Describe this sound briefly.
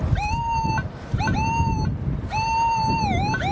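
Minelab CTX 3030 metal detector giving a rapid string of warbling beeps, many sliding up into a held tone, as the coil sweeps over ground full of iron. Wind rumbles on the microphone underneath.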